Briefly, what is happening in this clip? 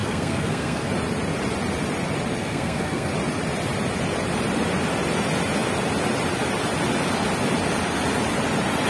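Ocean surf breaking and washing up over a rocky, sandy shore.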